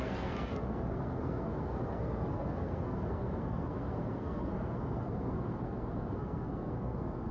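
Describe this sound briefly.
GO Transit commuter train led by locomotive 900 passing through the station, its wheels clattering over the rail joints with a heavy rumble.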